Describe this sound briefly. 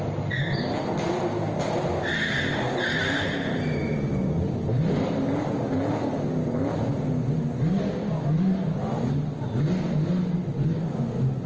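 Chevrolet Camaro drifting in tight circles, its engine revving up and down over and over.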